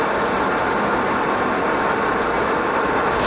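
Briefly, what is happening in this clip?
Car driving at steady speed, its engine and tyre noise heard from inside the cabin.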